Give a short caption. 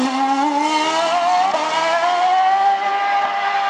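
Red Bull RB9 Formula 1 car's 2.4-litre Renault V8 at high revs.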